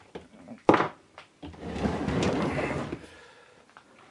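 A sharp knock about a second in, then a second and a half of scraping and rustling as the 3D printer's metal-cased power supply is shifted and lifted by hand.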